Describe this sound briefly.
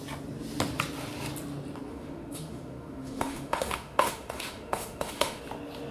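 Close-up eating sounds: chewing chicken and wet mouth smacks.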